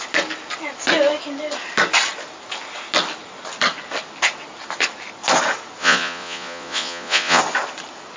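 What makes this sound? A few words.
knocking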